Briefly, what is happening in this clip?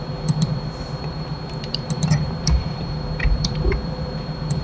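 Irregular computer mouse clicks and keyboard keystrokes, a dozen or so scattered sharp clicks, over a steady low electrical hum and a faint high whine.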